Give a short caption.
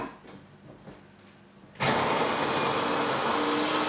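Clicks and knocks as the motor top is fitted onto a small electric blender's bowl.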